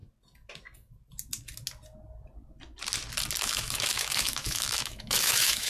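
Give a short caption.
Foil trading-card pack wrapper crinkling and tearing open in the hands.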